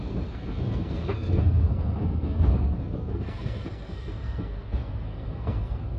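Passenger train running, heard from on board: a steady low rumble of the coach, with a few sharp clacks as the wheels cross rail joints.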